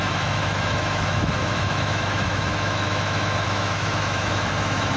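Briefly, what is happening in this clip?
Crane truck's diesel engine running steadily to drive the hydraulic crane while it lowers a yacht, a constant hum with a deep steady note.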